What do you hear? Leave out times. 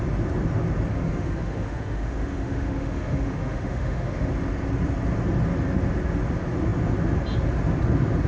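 Steady road and engine noise of a car being driven along a busy road, with two short vehicle horn honks.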